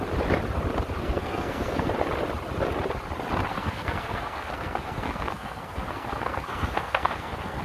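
Wind buffeting the microphone of a rider on a moving electric motorcycle: a steady rush with irregular low gusts, the bike's own motor hardly heard under it.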